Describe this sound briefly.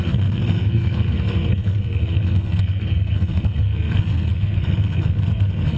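High-performance custom boat's engine running steadily at cruising speed, heard from on board over the rush of wind and water; its note steps slightly up and down a few times as the throttle changes.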